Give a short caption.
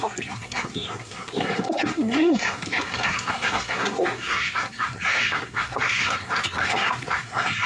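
Java Sungut pigeon cooing several times in low, rising-and-falling coos, among scattered clicks and rustles as the bird is handled on a slatted bamboo floor.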